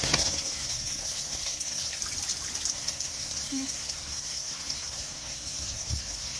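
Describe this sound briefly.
Heavy rain pouring down in a steady hiss.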